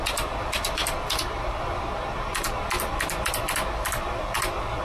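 Typing on a computer keyboard: a quick run of key clicks, a pause of about a second, then a second run of clicks, as a Wi-Fi password is entered.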